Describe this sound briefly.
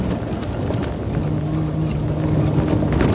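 Car coasting down a dirt road in low gear. A steady engine hum fades in and out over tyre noise on the dirt surface, with scattered sharp crackles from the wheels on loose gravel.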